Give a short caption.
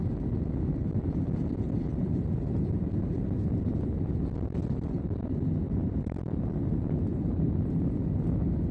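Jet airliner at takeoff thrust, heard from inside the passenger cabin: a loud, steady low rumble of engines and runway roll that carries on unbroken through the takeoff run and lift-off.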